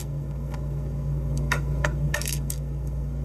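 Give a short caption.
Tiny brass lock pins and springs tipped out of a lock plug and set into a plastic pinning tray: a scatter of small, irregular metallic clicks and ticks, over a steady low hum.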